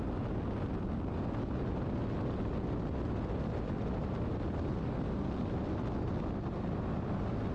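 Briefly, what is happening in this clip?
Can-Am turbo UTV's turbocharged three-cylinder engine running hard at race speed over a dirt track, a loud steady noise mixed with wind rushing over the onboard microphone.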